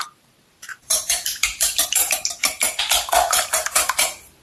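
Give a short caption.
Eggs being cracked and dropped into a glass bowl, a few separate knocks and clicks.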